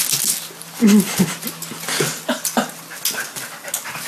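A dog panting and sniffing, with a short, loud whine about a second in and a few scattered clicks and rustles.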